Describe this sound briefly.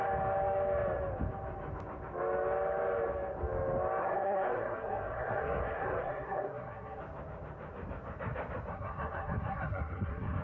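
Steam locomotive whistle blowing several blasts.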